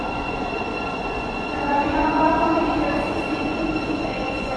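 Thameslink Class 700 electric multiple unit pulling into the platform: a steady rumble, with a whine from the train that comes in and grows louder from about two seconds in as it slows.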